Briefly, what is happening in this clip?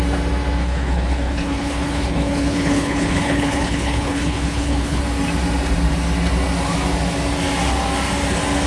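SANY SY80U mini excavator's diesel engine running at a steady, even hum while the machine swings its boom and works the bucket.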